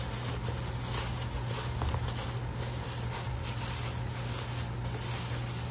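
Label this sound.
plastic bag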